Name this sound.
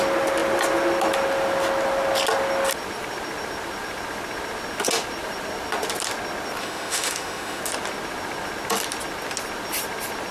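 baking paper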